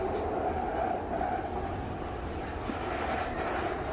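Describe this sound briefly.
London Underground train running, heard from inside the carriage: loud, steady noise of the wheels on the rails.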